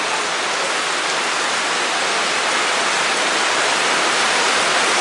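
Heavy rain pouring down, a loud, steady, even rushing hiss.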